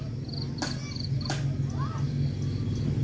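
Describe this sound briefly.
A low, steady engine hum that grows gradually louder.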